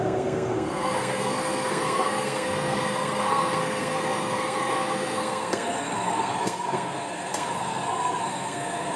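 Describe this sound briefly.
W&B vertical lathe turning a grey cast iron V-belt pulley: a steady machine noise from the cut, with a shrill whine that changes pitch several times.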